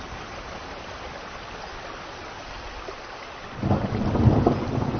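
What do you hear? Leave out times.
Steady rain with rolling thunder.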